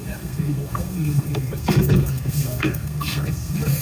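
A few faint, sharp clicks from small-parts handling as a copper push rod is worked to draw the reed back inside a wooden game call, over a low steady hum.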